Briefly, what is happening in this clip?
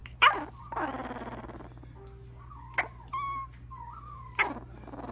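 Sleeping puppy whimpering and grumbling in its sleep: a series of drawn-out whines that rise and fall in pitch, with a few short sharp clicks between them.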